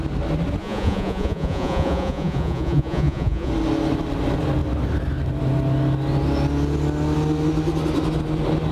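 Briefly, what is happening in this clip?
Mitsubishi Lancer Evolution VIII race car's turbocharged four-cylinder engine heard from inside the cabin, running hard on track. The revs climb repeatedly and drop sharply at each gear change, with a thin high whistle rising over the engine at times.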